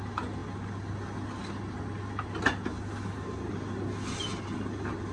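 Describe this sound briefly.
Motor-driven potter's wheel spinning with a steady low hum, with a few light knocks and taps over it.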